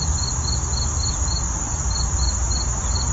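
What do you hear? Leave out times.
Insects chirping outdoors.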